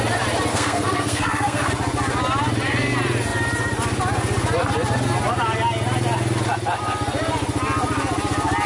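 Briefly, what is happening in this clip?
A small engine running steadily close by, a low even hum with a fast regular pulse, under people talking.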